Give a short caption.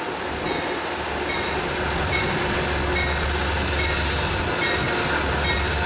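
Amtrak passenger trains at a station.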